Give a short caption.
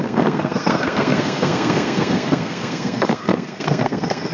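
Coney Island Cyclone wooden roller coaster train running fast along its track: a dense rattle and clatter of the cars with wind buffeting the microphone.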